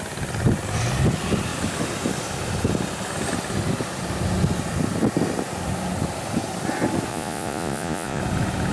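Diesel engines of a Kubota combine harvester and a tractor running in a muddy rice field, with workers' voices calling out faintly.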